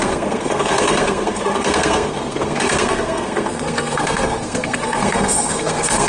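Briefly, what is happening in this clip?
Horizontal milling machine with a convex form milling cutter cutting a concave groove dry into a cast-iron block at a slow feed.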